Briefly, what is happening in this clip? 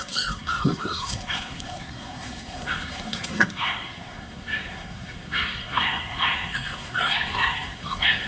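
Beagle puppies yipping and whining: runs of short rising-and-falling cries.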